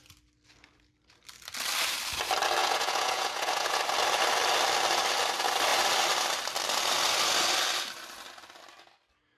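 A cupful of steel pachinko balls poured into the empty back hopper of a 1973 Nishijin Model A pachinko machine: a dense metallic clatter that starts about one and a half seconds in, holds for about six seconds and then dies away.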